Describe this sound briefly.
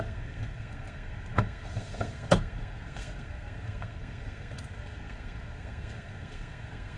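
Clicks and knocks of a metal drawer runner and screws being handled against a chipboard cabinet panel, over a steady low room hum.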